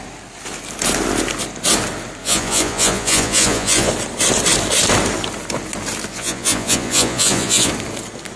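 Rubber-tapping knife shaving a thin strip of bark from a rubber tree along the tapping cut: a run of short, quiet scraping strokes, two or three a second, starting about a second in.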